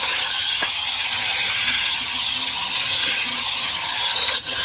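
Battery-powered remote-control toy excavator's small electric motors and plastic gearbox whirring steadily as it drives along on its tracks.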